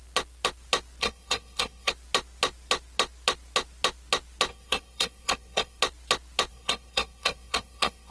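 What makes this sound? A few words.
metronome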